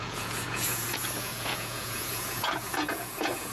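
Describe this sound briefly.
Compressed air hissing at a car tire's valve as it is pumped up with a handheld inflator, in two long stretches.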